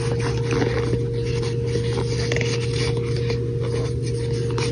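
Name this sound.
shoelace handling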